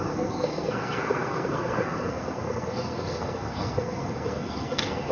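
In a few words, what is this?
ambience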